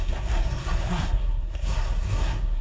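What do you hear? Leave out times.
The 1973 Ford F-250's 360 FE V8 starting from cold, heard from inside the cab.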